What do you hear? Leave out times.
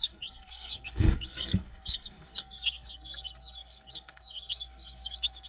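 A brood of day-old meat-bird chicks peeping constantly, many short high peeps overlapping at once.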